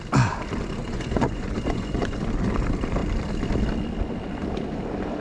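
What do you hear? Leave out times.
Mountain bike ridden down a wet dirt trail: a steady rumble of tyres and frame rattle.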